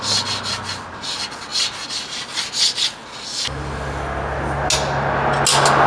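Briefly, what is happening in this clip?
White marking stick scratching across a steel workbench in quick, irregular strokes as an outline is drawn.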